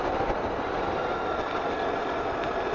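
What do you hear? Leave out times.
Motorcycle engine running while riding at low speed, with a steady rush of road and wind noise on a helmet-mounted microphone.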